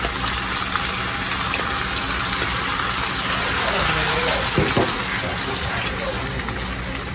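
Green herb purée hitting hot oil and toasted rice in a pot and sizzling, while a spatula stirs it through; the sizzle eases off over the last few seconds as the liquid settles in. A single sharp knock comes a little past four and a half seconds in.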